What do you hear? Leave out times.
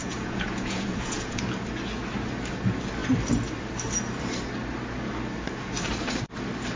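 Two small dogs play-fighting: scattered light metallic jingles, as from collar tags.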